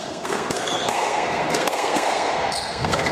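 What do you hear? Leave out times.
Squash rally: the ball knocking hard again and again off rackets, the walls and the floor, with short squeaks of shoes on the wooden court floor.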